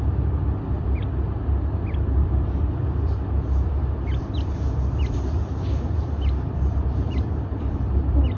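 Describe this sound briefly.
Teetar (francolin) chicks peeping.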